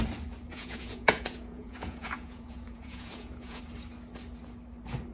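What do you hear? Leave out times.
Gloved hands scraping and brushing dry, powdery soap-tablet mix across a plastic 3D-printed mold in a plastic tub, making soft scattered rustles and clicks.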